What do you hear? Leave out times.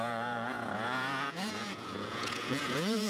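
Dirt bike engines revving, their pitch rising and falling and wavering as the throttle is worked through a tight, low-leaning corner. One bike passes.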